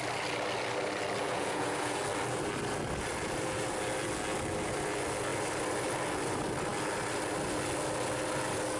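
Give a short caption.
Aircraft engines running steadily: an OH-6A Loach helicopter's turbine and rotor as it flies low overhead, mixed with the DC-3's propeller engines.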